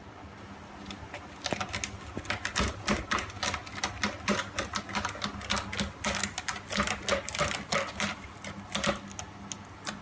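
A cat's claws raking a sisal-rope scratching post in a quick, irregular run of rasping scratches, starting about one and a half seconds in and dying down near the end.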